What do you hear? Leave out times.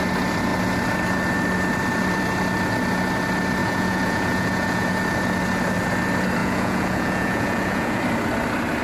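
SAME Dorado 90.4 tractor's diesel engine running steadily while it drives the Kastle forestry crane's hydraulics, with a steady whine over the engine note.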